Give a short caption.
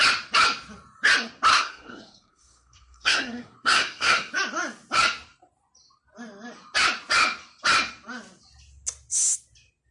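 Puppy barking at an older dog in quick volleys of sharp, high-pitched yaps, five to nine barks at a time with short pauses between; really noisy play-barking that pesters the bigger dog.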